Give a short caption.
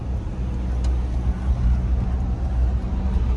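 Steady low rumble of a car's engine and tyres on the road, heard from inside the moving car's cabin, with a few light clicks.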